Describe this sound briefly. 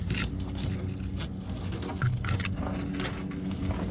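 A steady engine hum, with scattered small clicks and scrapes of wiring and plastic clips being handled.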